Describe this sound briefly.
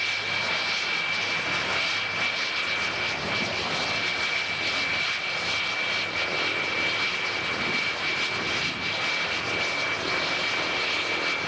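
Twin Rolls-Royce Avon jet engines of a de Havilland Sea Vixen running on the ground with a steady high whine over a loud rushing noise.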